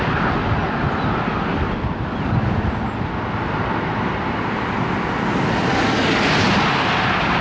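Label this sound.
wind noise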